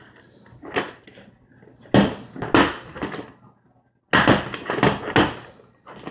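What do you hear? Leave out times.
VHS tapes in plastic cases being handled on a wooden table: irregular knocks, clacks and rustling as the cases are picked up, shuffled and set down.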